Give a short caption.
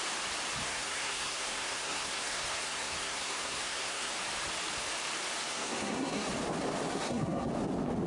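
Heavy rain falling steadily.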